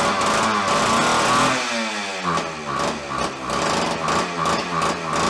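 Homelite Super XL Automatic two-stroke chainsaw engine running fast, then dropping in speed about one and a half seconds in and running unevenly with a pulsing beat about three times a second. This is a freshly revived scrapyard saw that has only just fired, and its carburettor still needs adjusting to keep it running.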